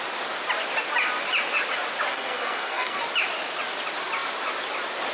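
Eurasian wren giving a loose series of short, sharp ticking calls, irregularly spaced over about four seconds, over a steady background hiss.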